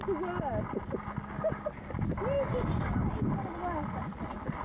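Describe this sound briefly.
Tent poles knocking and clacking irregularly as they are handled and bent into place, with voices in the background.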